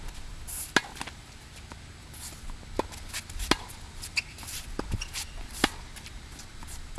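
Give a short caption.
Tennis ball struck with a racket and bouncing on a hard court in a rally.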